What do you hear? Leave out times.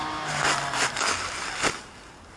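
Bubble wrap crinkling and crackling as it is pulled off a motorcycle side stand.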